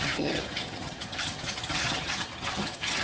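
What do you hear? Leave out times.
Clear plastic bag of brownie mix crinkling and rustling in short irregular spells as a child's fingers pick and pull at its top, trying to open it.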